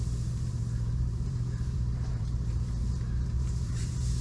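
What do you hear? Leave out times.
A steady low mechanical hum that does not change.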